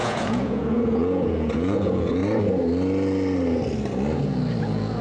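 A supercar's engine revving up and down several times. The pitch climbs and falls over about five seconds, with the longest rise and fall in the middle.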